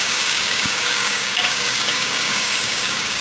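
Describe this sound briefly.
Venison shanks, onions and spices frying in an aluminium pressure cooker, with a steady soft sizzle as the mixture is stirred.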